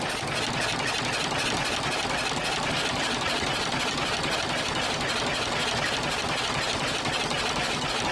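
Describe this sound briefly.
Vintage stationary diesel engine running steadily with a rapid, even beat, its exposed valve gear working in the open.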